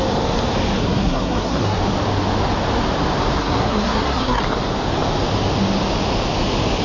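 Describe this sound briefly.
Steady rush of a fast river churning into whitewater through a rock gorge, with some wind on the microphone.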